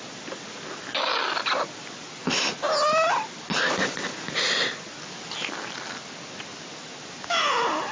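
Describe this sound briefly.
A dog's stomach gurgling, the belly noises coming in a string of loud separate bursts.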